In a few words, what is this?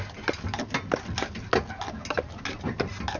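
horse hooves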